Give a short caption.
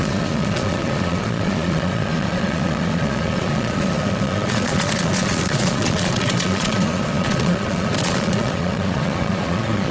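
A pan of pasta, chicken and vegetables cooking on the stove gives a steady hiss and hum.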